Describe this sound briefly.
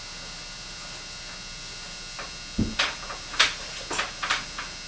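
Cleaning rod and patch worked through the bore of a nitride-finished Colt Walker revolver barrel: short scrapes, clicks and a brief squeak, a squeaky-clean bore.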